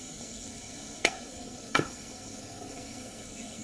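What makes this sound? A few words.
clinks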